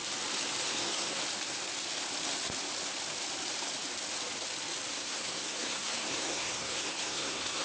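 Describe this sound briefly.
Waterfall plunging into a rock pool.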